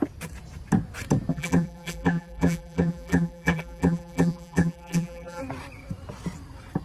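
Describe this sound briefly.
Cleaver chopping on a wooden chopping board.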